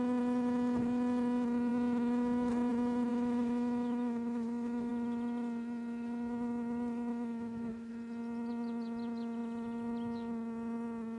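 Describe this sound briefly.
Honeybee swarm buzzing.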